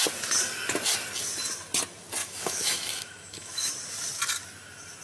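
A spatula scraping and smoothing GM-8300 metal repair putty over a patch on a finned pipe: a quick run of short scrapes and taps for about three seconds, a few more a second later, then it goes quiet.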